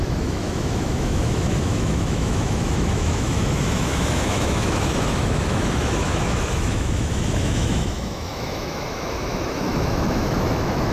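Ocean surf breaking and washing over shoreline rocks in a steady rush, with wind buffeting the microphone. The wash eases for a couple of seconds past the middle, then builds again.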